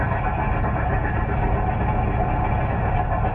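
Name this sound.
train whistle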